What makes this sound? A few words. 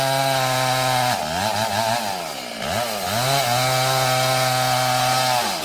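chainsaw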